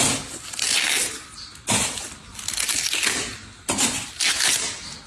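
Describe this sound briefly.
Ripe watermelon being broken open and torn apart by hand.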